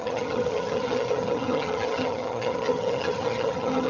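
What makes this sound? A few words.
concrete mixer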